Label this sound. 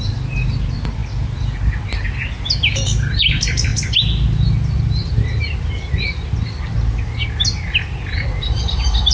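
bird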